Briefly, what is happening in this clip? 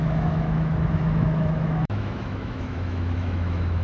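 Steady road traffic noise with the low hum of passing vehicle engines.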